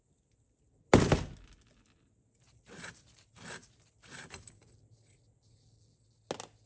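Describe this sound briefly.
Workshop handling of tools and parts: a faint knock.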